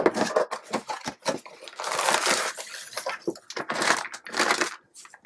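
Cardboard box being opened by hand and a part in a plastic bag pulled out: crinkling and rustling of cardboard and plastic with scattered sharp clicks.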